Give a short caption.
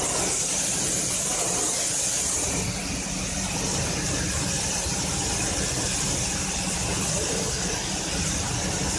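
Kärcher HD 6/15-4 Classic pressure washer's high-pressure water jet hissing as it sprays a car body. It grows louder and softer by turns as the lance sweeps, over a steady low hum.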